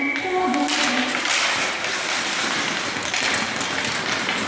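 Ice hockey skates scraping and carving on the ice, with sticks tapping the puck and the ice, as play starts from a faceoff. A short, high, steady tone sounds right at the start.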